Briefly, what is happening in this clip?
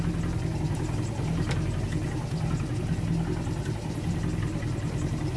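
Boat engine running steadily, a low even drone.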